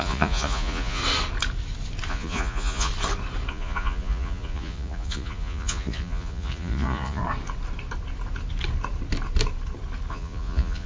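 Close-up biting and chewing of crispy breaded fried chicken: scattered crunches and wet mouth clicks.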